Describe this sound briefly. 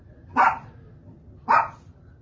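A dog barking.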